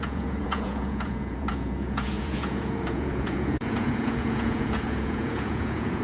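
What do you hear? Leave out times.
Caterpillar hydraulic excavator's diesel engine running steadily under load as it digs and lifts a bucket of soil.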